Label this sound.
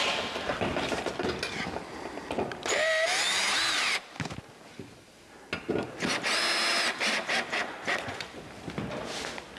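cordless drill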